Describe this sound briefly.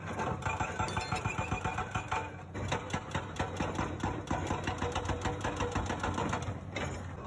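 Hydraulic breaker on a tracked excavator hammering rock, in bursts of rapid, evenly spaced blows with short pauses between, over the steady hum of the excavator's diesel engine.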